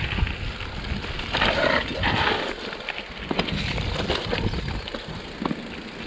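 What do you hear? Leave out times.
Mountain bike rolling downhill over a rough dirt trail: tyres crunching over dirt, roots and stones while the frame and chain rattle with each bump.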